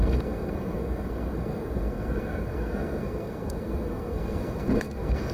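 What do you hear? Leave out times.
Steady low rumble of a car's engine and road noise heard inside the cabin.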